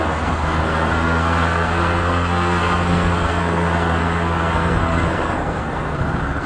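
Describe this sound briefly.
Engine of the motor vehicle carrying the camera, running steadily along a road, its pitch slowly rising and falling with speed.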